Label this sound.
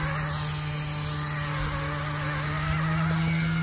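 RC helicopter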